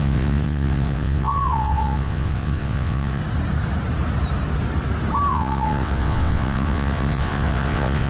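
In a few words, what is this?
dove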